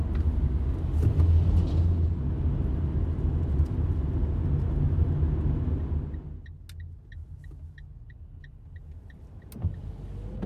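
A car driving, heard from inside the cabin: a steady low road-and-engine rumble that fades away about six seconds in. After it comes a run of light, evenly spaced high ticks, about three a second, and then a single sharp knock about nine and a half seconds in.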